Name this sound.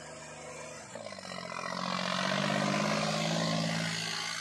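tractor engine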